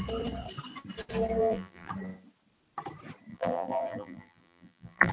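Computer mouse clicking, a few scattered clicks ending in two sharp, louder clicks near the end, over faint indistinct background sound in the first half.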